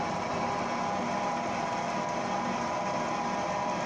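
Gantry CNC drilling and milling machine cutting into a metal plate: a steady, even machining whine from the spindle, with a few held tones over a dense rushing noise.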